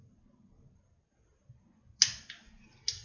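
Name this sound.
torque wrench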